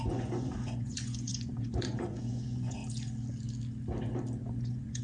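Sparkling water being sipped through a straw: faint, scattered wet mouth clicks and swallowing sounds over a steady low hum.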